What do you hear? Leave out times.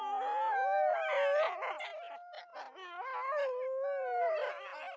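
A pack of canines howling.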